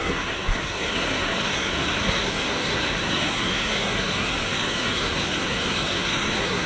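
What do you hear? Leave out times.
Steady rushing of the North Fork Skokomish River's white-water rapids.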